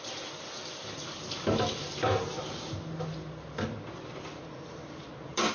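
Four sharp knocks over a faint steady hiss. The hiss fades about halfway through, and the last knock, near the end, is the loudest.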